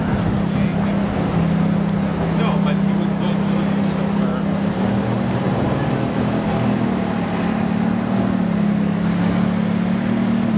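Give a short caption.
Ferrari F430 Spider's V8 running at low revs as the car creeps along in traffic.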